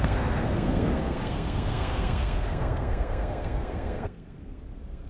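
Wind buffeting the microphone over surf breaking on rocks, a loud, steady rumble that cuts off abruptly about four seconds in to a much quieter, duller background.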